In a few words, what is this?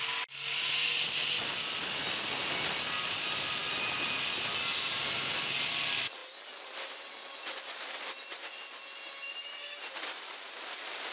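angle grinder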